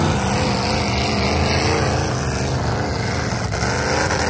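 Several demolition derby cars' engines running loud together, their pitches wavering up and down as they rev, over a heavy low exhaust rumble.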